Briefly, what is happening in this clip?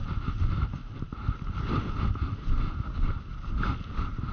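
Footsteps walking through deep dry fallen leaves, with the rustle of a jacket and wind buffeting the microphone, and a faint steady whine underneath.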